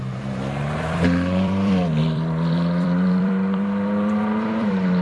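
Ferrari 458's V8 engine accelerating hard while pulling away. The engine note climbs steadily, drops sharply with an upshift about two seconds in and again near the end, then climbs again. A single sharp crack comes a little over a second in.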